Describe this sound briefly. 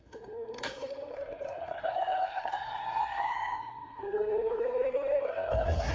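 Fire alarm speakers of a Notifier 3030 system sounding a whoop tone.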